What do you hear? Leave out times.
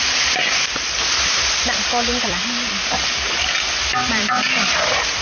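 A metal spatula scrapes and stirs vegetables in a large sizzling wok, with many short scrapes against the pan.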